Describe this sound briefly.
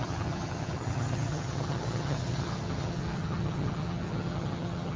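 Swaraj tractor's diesel engine running steadily as it pulls cage wheels through a flooded paddy field, its note shifting briefly now and then.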